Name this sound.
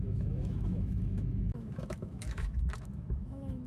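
airplane cabin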